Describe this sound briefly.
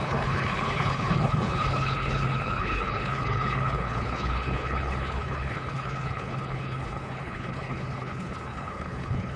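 Departing diesel-hauled passenger train: a steady high whine over a low engine rumble.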